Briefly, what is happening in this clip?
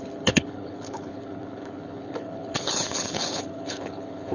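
A power tool runs steadily while a steel pipe is worked, with repeated short bursts of harsh cutting noise and a few sharp metal clinks.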